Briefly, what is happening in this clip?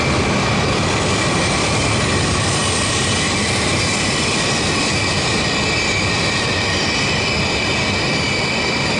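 E6 series Shinkansen train moving slowly along the platform: a steady, loud rumble of wheels and running gear.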